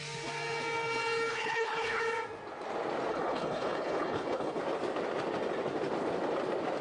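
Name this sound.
train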